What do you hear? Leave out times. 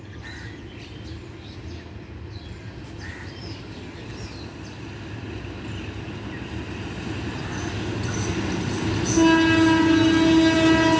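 Diesel-electric locomotive approaching and growing louder.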